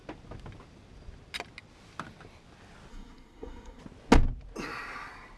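A car door shutting with one loud thunk about two-thirds of the way through, after a few light clicks and handling knocks. A short rustle follows.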